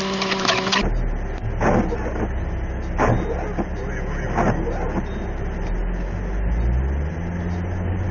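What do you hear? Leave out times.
A car's engine and road noise heard from inside the cabin.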